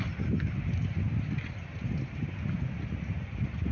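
Wind buffeting the microphone: an irregular low rumble that swells and dips in gusts.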